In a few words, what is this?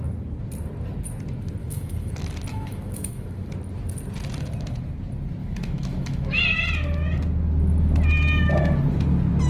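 kitten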